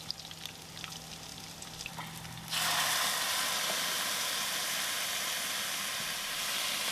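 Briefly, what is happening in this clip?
Bacon strips sizzling as they fry in a pan, with scattered sharp clicks of metal utensils against the pan.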